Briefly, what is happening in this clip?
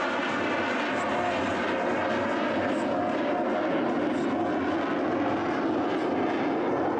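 McDonnell Douglas CF-18 Hornet's twin General Electric F404 turbofan engines in afterburner during a low pass: a loud, steady jet rush that holds without a break.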